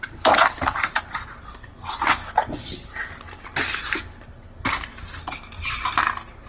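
Sheets of 12 by 12 scrapbooking paper being handled and swapped over, giving a series of irregular short rustles and crackles.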